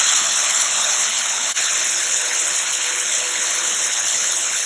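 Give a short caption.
N gauge model trains running on several tracks at once: a steady whirring hiss of small motors and wheels on rail, swelling and fading as trains pass close by, with a faint motor whine underneath.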